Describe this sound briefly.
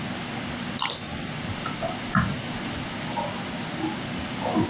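Computer mouse clicking.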